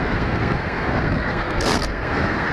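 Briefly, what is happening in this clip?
Steady rush of airflow on the microphone of a camera riding on a Pulsar 3.2 m RC glider in gliding flight, with no motor sound.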